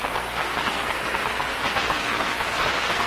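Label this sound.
rain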